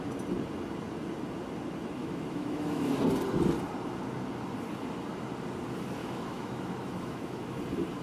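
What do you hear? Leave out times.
A car's engine humming steadily, heard from inside the cabin. It gives way to louder road and traffic noise from the moving car, with other vehicles passing by.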